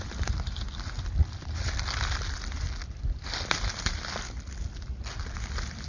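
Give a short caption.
Footsteps in sneakers crunching through dry fallen leaves, sticks and acorns at a slow walking pace, each step a crinkling crunch. Now and then a sharp crack as an acorn or twig gives way underfoot.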